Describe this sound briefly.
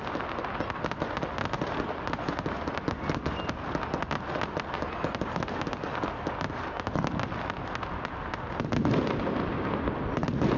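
Aerial fireworks display.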